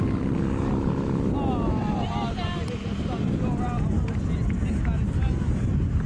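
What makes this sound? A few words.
engine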